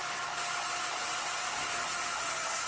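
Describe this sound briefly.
CNC beam drill line drilling through 3/8-inch structural steel plate with a 13/16-inch Ocean Penetrator drill bit.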